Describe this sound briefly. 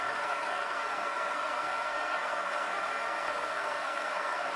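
Vertical milling machine running at a steady speed, a constant high whine over an even hiss, as an end mill freehand cleans up the top of a brass workpiece.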